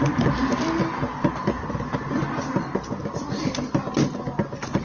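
Plastic water bottle being handled: small clicks and crinkles as the cap is twisted open, then a single sharp plastic click about four seconds in as the bottle is tipped up to drink.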